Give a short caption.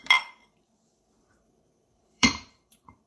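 Glass clinking: a glass beer bottle and a drinking glass knocking together as they are handled, about six short, sharp ringing clinks.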